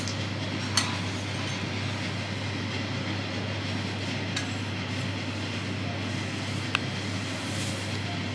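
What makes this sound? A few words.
griddle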